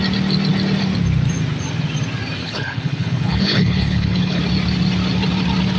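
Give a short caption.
Steady engine hum of the vehicle carrying the camera, heard while riding along a road.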